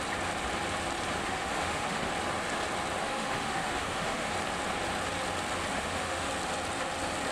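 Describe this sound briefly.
GIPO R131C tracked mobile impact crusher running: a steady, loud mechanical din with a constant tone running through it, as crushed rubble pours off its discharge conveyor onto the stockpile.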